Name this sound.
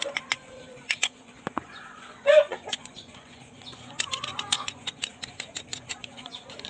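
hand tool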